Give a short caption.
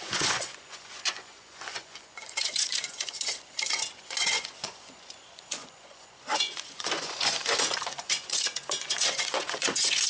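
Irregular knocks, clicks and rattles of gear being shifted and set down in a hatchback's cargo area: fishing rods, a cooler and a bagged flat-pack grill.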